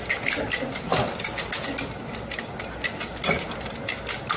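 Wire whisk beating a thick tomato sauce in a glass bowl: a run of light, irregular clicks and taps as the wires strike the glass, a few of them sharper than the rest.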